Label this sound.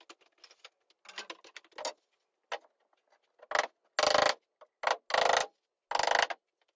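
power screwdriver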